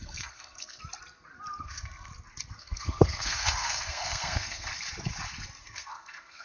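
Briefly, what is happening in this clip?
Water splashing and sloshing as a transparent inflatable water-walking ball rolls and lurches on a shallow pool with a child inside, with irregular soft low thumps.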